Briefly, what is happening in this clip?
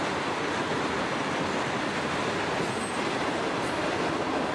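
Freight train of tank cars and covered hoppers rolling past close by at speed: a loud, steady din of steel wheels on rail.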